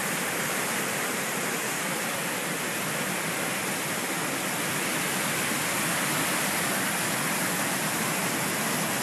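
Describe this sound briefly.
Athabasca Falls: the Athabasca River pouring over the falls, a loud, steady rush of falling water.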